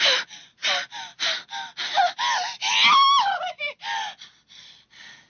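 A woman's exaggerated fake orgasm: rapid gasping breaths and moans building to a loud, high, quavering cry about three seconds in, then fading into softer gasps.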